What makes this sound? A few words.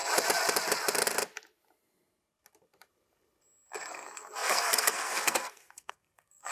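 power driver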